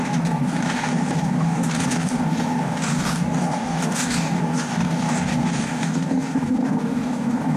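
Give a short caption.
Skis on climbing skins sliding uphill over firn snow, with scattered crunches of steps and pole plants over a steady rushing noise.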